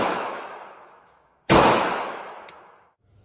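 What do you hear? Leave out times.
Sig Sauer P938 subcompact 9mm pistol firing two strings of shots, each shot echoing.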